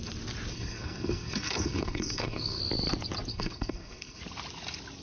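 Clicks, knocks and rattles of a small caught fish being unhooked by hand from a hard lure. About two and a half seconds in there is a brief high squeak and a quick run of rapid clicks, then the sounds stop.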